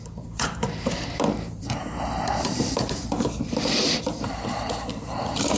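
Screwdriver and GFCI receptacle handling while a ground wire is tightened under the terminal screw: scattered small clicks and taps of metal and plastic. A short rushing noise about four seconds in is the loudest sound, with a smaller one near the end.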